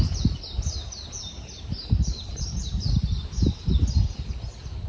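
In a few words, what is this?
bird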